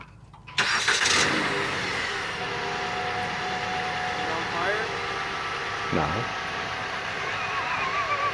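A 2012 Jeep Compass's 2.4 L dual-VVT four-cylinder engine starting about half a second in, then idling steadily. It is the first start on freshly fitted spark plugs, which went in to cure a hesitation on acceleration.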